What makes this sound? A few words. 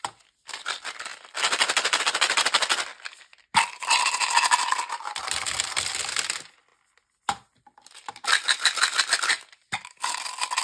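candy pellets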